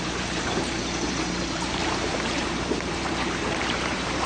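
Lake water lapping and splashing gently, with a few small splashes over a faint steady low hum.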